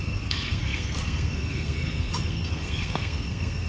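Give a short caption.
Outdoor forest ambience: a steady high-pitched drone, short falling chirps now and then, and a few sharp clicks over a low rumble.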